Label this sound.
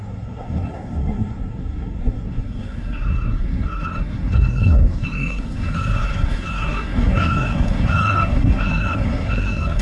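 reversing alarm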